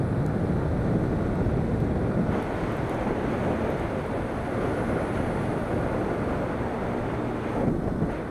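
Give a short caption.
Motorcycle engine accelerating.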